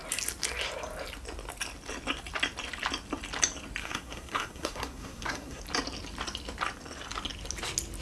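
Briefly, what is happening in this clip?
Close-miked eating sounds: chewing and wet mouth smacks on soft tteokgalbi and fried egg, with metal chopsticks clicking against a ceramic plate. Many small clicks follow one after another.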